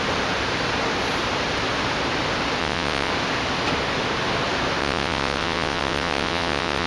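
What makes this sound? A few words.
rushing water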